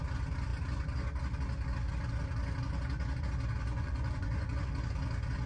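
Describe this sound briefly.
Chevrolet Silverado's 4.8-litre V8 with a BTR Stage 4 truck cam idling steadily, warming up after a cold start.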